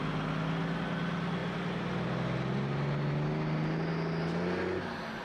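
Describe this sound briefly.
Diesel engine of a city bus driving past at low speed. Its note rises gradually as it pulls along.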